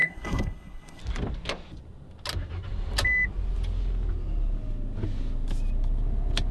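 Toyota Corolla unlocked with its remote key: two short high beeps, then door clicks and knocks and one more beep. A low engine rumble sets in about halfway through and keeps running steadily.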